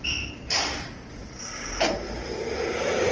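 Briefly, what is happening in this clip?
Thin sheet metal being handled and laid onto an electromagnetic sheet-metal brake.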